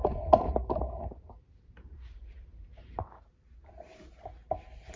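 Hands handling small cardboard and magnetic toy pieces: a burst of crackly rustling and clicks in the first second or so, then a few scattered light taps.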